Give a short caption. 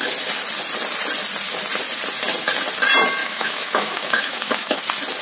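Shredded cabbage and green peppers sizzling in hot oil in a kadhai, with a metal spatula stirring and scraping against the pan.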